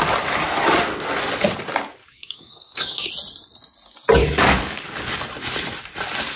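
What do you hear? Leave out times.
Plastic packaging and bubble wrap crinkling and rustling as a parcel is unwrapped by hand.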